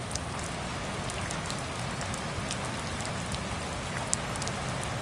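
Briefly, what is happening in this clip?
Steady rain falling on grass and puddled pavement.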